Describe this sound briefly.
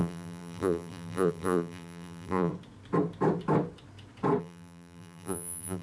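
Clicks and taps of hand tools and hold-down clamps as stock is clamped to a CNC mill table, over a faint steady hum.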